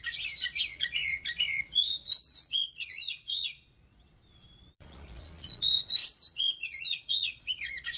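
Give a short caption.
Oriental magpie-robin (kacer) singing loud, rapid runs of varied high whistles and chattering notes, in four long phrases separated by short pauses.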